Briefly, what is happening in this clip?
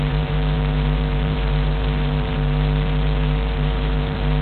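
Steady electrical mains hum with a constant hiss, unchanging throughout; no boat engine stands out from it.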